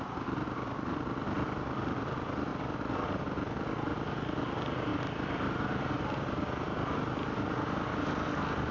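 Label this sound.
engine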